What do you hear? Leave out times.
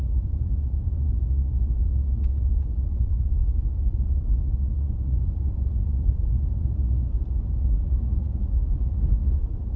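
Interior sound of a BMW 730d's 3.0-litre straight-six turbodiesel and tyre rumble while driving on a suburban road.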